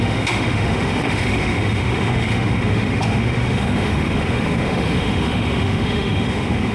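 Steady street traffic rumble, with sharp metallic clinks every second or two from a ladle striking a steel plate and pot as food is served.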